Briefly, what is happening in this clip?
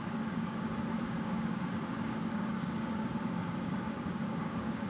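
Tractor-drawn airblast orchard sprayer running while spraying: its large axial fan blows a steady rush of air and mist together with the tractor's engine noise.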